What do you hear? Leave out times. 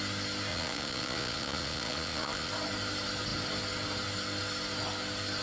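Steady low electrical hum over a faint hiss, with a few faint light knocks, as of a wooden spoon stirring in a saucepan.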